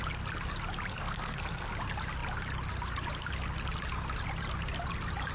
still poem, Drava, Slovenia - flux
Drava river and her playful waves on dunes of rounded stones
Starše, Slovenia, 5 October 2012, ~18:00